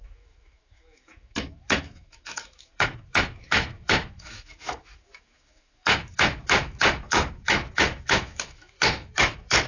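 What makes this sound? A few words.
striking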